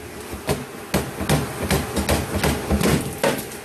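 Footsteps on a loose floor panel in a 1996 Blue Bird school bus, a quick, irregular series of knocks under each step: the panel is not screwed down.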